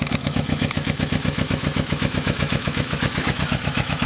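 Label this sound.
motorcycle engine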